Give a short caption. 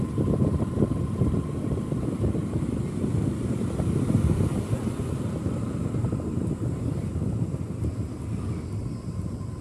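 Bajaj Pulsar NS200's single-cylinder engine running under way, heard from the bike itself along with road noise.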